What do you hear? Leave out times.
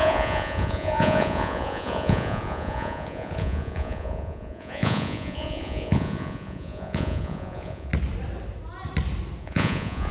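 Badminton doubles rally on a wooden gym floor: sharp racket hits on the shuttlecock at irregular intervals, footfalls thudding on the court, and sneakers squeaking. The sounds ring in a large hall.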